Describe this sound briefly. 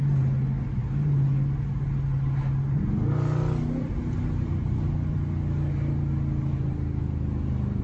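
2020 Dodge Challenger R/T's 5.7-litre HEMI V8 running through an exhaust with the mid mufflers deleted, while driving.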